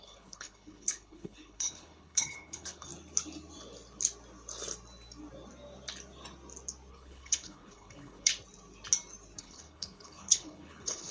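Close-up eating sounds: a metal spoon clinking against a glass bowl of misua noodle soup, with slurping and chewing of the noodles. There are many short, sharp clicks and smacks at irregular intervals.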